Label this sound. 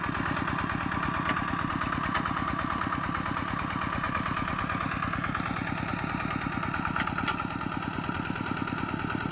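walking tractor engine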